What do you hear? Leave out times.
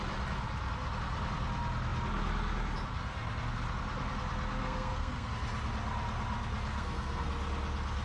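Zetor 7245 tractor's four-cylinder diesel engine running steadily, heard from inside the cab.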